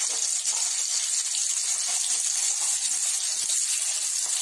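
Chopped onion frying in hot mustard oil in a kadai: a steady, loud sizzle.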